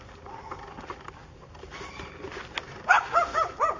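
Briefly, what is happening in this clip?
A dog barking in bursts.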